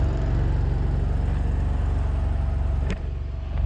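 An engine running steadily at an even speed, with a sharp click or knock about three seconds in.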